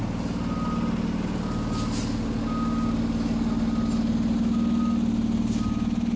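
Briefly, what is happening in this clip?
A fire engine backing up.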